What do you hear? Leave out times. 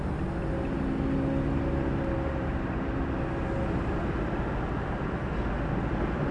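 Kobelco hydraulic excavator working: its diesel engine and hydraulics running under load while it digs and swings a bucket of soil, the engine note swelling and easing as the arm moves.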